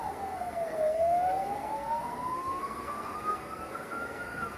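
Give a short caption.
A siren wailing.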